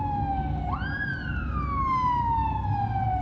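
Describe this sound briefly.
Emergency vehicle siren wailing.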